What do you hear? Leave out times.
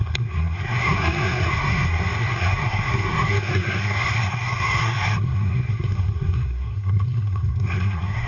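Ford Fiesta XR2's four-cylinder engine pulling hard on a sprint track, its pitch climbing again and again as it accelerates.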